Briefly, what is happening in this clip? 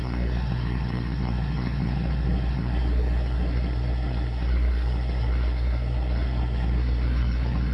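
Steady electrical mains hum with a stack of overtones, and nothing else to be heard: the background hum of a silent film's transfer.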